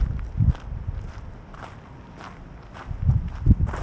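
Footsteps walking at a steady pace on a gravel path, crunching about twice a second, with a low rumble underneath.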